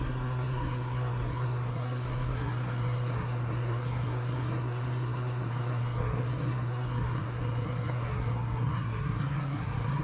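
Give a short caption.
Quad bike engine running steadily while being ridden.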